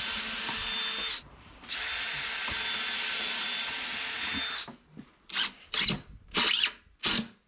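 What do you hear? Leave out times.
Cordless drill driving screws through OSB board into timber.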